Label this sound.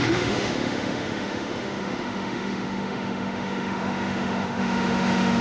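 motorcycle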